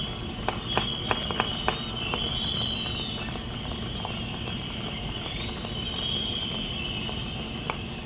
United States Minor Outlying Islands - Laysan albatross dancing ...
Sand Island ... Midway Atoll ... laysan albatross clappering bills more than anything else ... bird calls from black noddy ... Sony ECM 959 one point stereo mic to Sony Minidisk ... background noise ...
25 December